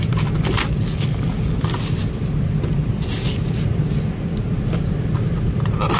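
Cardboard trading-card blaster box being handled and torn open: scattered scrapes and crackles, with a sharp click about six seconds in, over a steady low hum.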